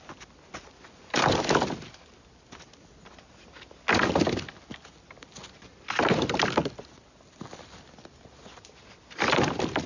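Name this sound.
knocks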